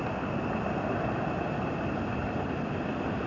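Steady, low engine drone of a passing inland motor cargo ship.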